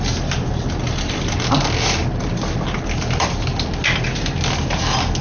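Paper wrapper of disposable chopsticks rustling and tearing as they are unwrapped, with scattered sharp clicks and taps. The loudest click comes a little after three and a half seconds in.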